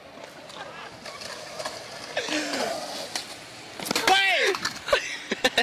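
Skateboard wheels rolling on concrete under voices calling out. A short call comes about two seconds in and a loud shout a couple of seconds later, followed by a few sharp clacks near the end.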